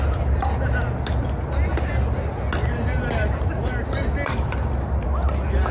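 Pickleball paddles striking a plastic ball in a rally: a series of sharp pops, roughly one every half second to second, some fainter ones from neighbouring courts. Under them a low steady rumble and faint distant voices.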